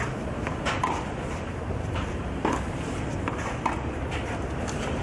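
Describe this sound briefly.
Tennis rally on a clay court.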